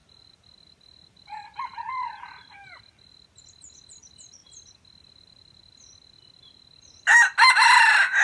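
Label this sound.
rooster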